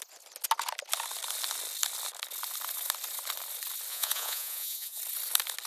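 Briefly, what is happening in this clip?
Hand sanding of a plastic ATV fender with fine wet-and-dry sandpaper on a block: an uneven scratchy rubbing, stroke after stroke, with a few short breaks.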